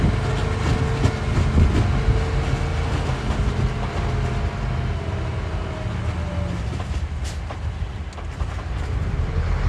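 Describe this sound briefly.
Radio-controlled trucks' engine sounds running and revving.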